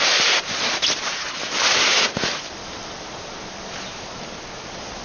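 Padded sleeping bag fabric being handled: two brief rustling swishes about a second and a half apart, followed by a steady low outdoor hush.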